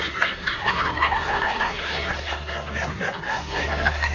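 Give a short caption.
Several people laughing and chuckling together, over a low, steady background tone.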